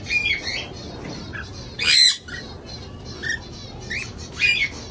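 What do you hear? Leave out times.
Pet cockatiels and a conure in an aviary calling.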